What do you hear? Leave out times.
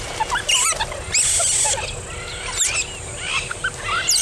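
Banded mongooses making a series of short, high chirping calls, several with quick rising or falling pitch glides, mixed with a few scratchier, noisier squeaks. These are the contact twitters a foraging group keeps up.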